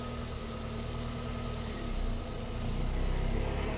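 Small pickup truck's engine running as it drives slowly across grass, its low rumble growing louder from about two seconds in as it comes closer.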